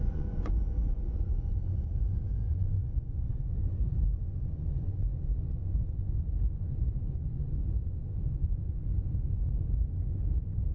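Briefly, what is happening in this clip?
Airliner jet engines at takeoff thrust heard from inside the cabin: a loud, steady low rumble as the plane rolls down the runway.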